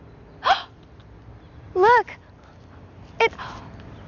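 Three short wordless voice sounds, brief surprised exclamations: one about a second in gliding upward, one about two seconds in rising and falling in pitch, and a quick one near the end.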